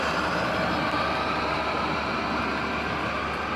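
HO-scale model passenger cars rolling past on the layout track: a steady rolling rumble of small metal wheels on the rails, slowly fading.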